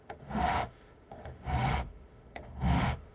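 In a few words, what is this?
file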